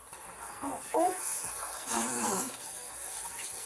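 A woman's voice: a sharp exclamation of "Oh!" about a second in, then another short vocal sound about a second later, over a steady faint hiss.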